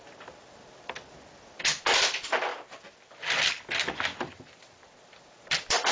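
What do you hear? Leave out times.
Lego brick-shooting replica rifle being fired repeatedly.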